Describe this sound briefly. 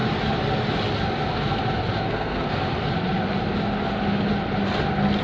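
Diesel engine of a concrete mixer truck running with a steady drone.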